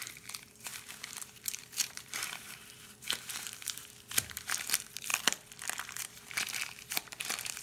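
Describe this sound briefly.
Plastic piping bag crinkling and crackling as it is squeezed, pressing foam beads out onto slime.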